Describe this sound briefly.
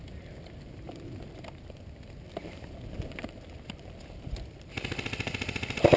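Airsoft electric gun firing rapid full-auto bursts.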